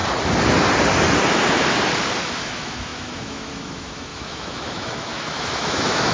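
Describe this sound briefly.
Small sea waves breaking and washing up onto a beach.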